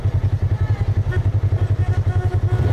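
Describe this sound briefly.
Old pickup truck's engine idling with a fast, even throb.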